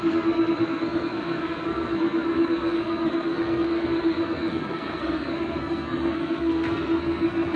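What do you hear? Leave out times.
Container freight train rolling past behind two class-07 electric locomotives, with a steady droning tone over the rumble of the wagons.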